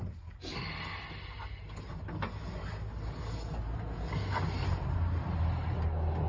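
A steady low machine hum that grows slowly louder, with a few light clicks of wires and metal being handled.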